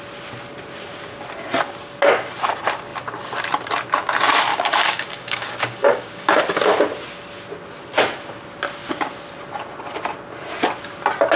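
Cardboard trading-card boxes being handled and opened and a foil-wrapped card pack set down on a hard tabletop: scattered knocks, scrapes and rustles, the sharpest knock about two seconds in.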